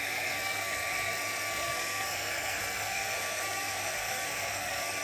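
Steady rushing air noise with a faint high whine, like an electric blower running.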